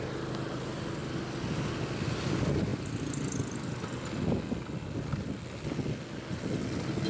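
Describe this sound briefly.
Motorcycle running at road speed, heard from on the bike, a steady engine hum under rushing wind noise on the microphone.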